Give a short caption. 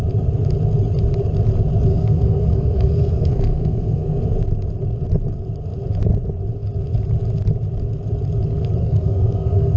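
Wind buffeting a bike-mounted GoPro and gravel-bike tyres rolling over a dirt-and-gravel road.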